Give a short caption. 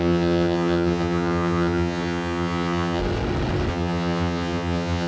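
Stadium Super Truck's V8 engine at racing speed, heard from inside the cab, its pitch climbing and falling as it accelerates and shifts, over road and wind noise.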